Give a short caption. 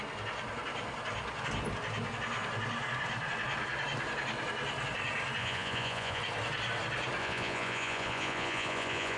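H0-scale model steam locomotive hauling passenger coaches over model track.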